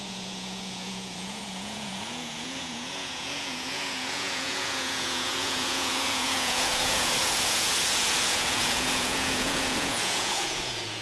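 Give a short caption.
Dodge Ram super stock diesel pulling truck at full throttle pulling a sled.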